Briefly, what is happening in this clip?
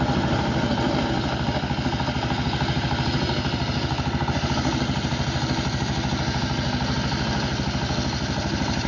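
Single-cylinder diesel engine running steadily, driving a table circular saw that rips a plank of sonokeling rosewood.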